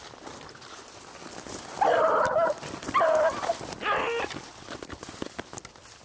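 A beagle bays three times, about a second apart, starting about one and a half seconds in. It is giving voice while trailing rabbit scent with its nose to the ground.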